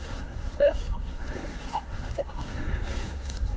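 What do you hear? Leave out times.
Minelab E-Trac metal detector giving a string of short beeps of changing pitch as the coil sweeps, some sliding sharply up or down.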